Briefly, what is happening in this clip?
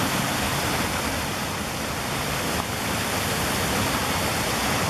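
Steady, loud rushing of a high waterfall with about a 100-metre vertical drop. The water is heard from close to the lip as it plunges into the gorge.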